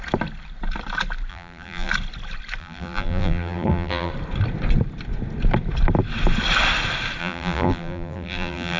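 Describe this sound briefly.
Water noise heard through a camera's waterproof housing.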